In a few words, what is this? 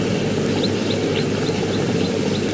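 insect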